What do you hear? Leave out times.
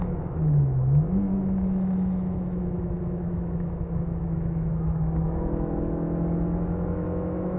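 Car engine heard from inside the cabin, accelerating hard on a race track.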